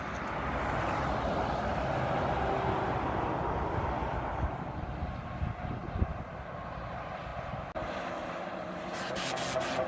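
Articulated trucks passing on the motorway below, a steady rush of tyre and engine noise, with wind buffeting the microphone.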